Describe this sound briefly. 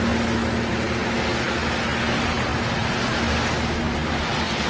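Road traffic: a continuous wash of tyre and engine noise from passing motor vehicles.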